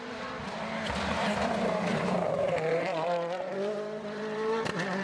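Ford Fiesta RS WRC rally car's 1.6-litre turbocharged four-cylinder engine under hard acceleration as the car comes through and pulls away. Its pitch wavers and steps at the gear changes.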